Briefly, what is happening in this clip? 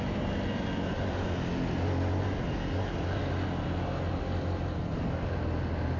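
Dual-sport dirt bike engines running steadily under way, heard from on the rider's own bike.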